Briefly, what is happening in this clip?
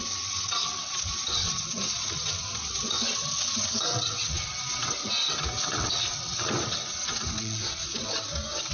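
Chopped onions sizzling in hot oil in a wok while a metal spatula stirs them, scraping and clinking against the pan again and again.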